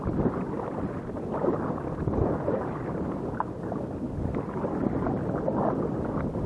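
Wind buffeting a small camera microphone over the water, with steady sloshing and splashing of water around a kayak as it is paddled.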